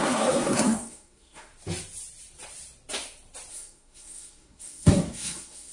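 Straw broom sweeping a concrete floor in short strokes, with knocks from a white plastic chair being moved; the loudest knock comes about four and a half seconds in.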